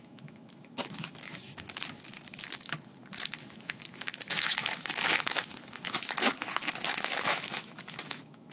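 Foil Pokémon card booster pack being torn open and its wrapper crinkling as the cards are pulled out, a run of quick irregular crackles that grows densest in the second half.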